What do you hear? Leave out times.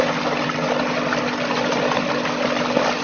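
Heavy jet of water gushing from a pipe into a concrete tank, splashing steadily, with hands rinsing clay bowls in the stream. A steady hum runs underneath.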